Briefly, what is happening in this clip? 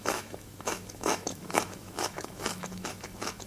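Mouth chewing a slice of fresh cucumber.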